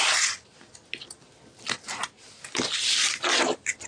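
Crinkly rustling of paper and tape backing as release liner is peeled from double-sided tape on a paper-covered chipboard cover, in two bursts, one at the start and one about three seconds in, with a sharp tap between.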